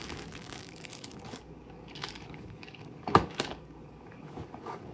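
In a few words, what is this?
plastic wrapping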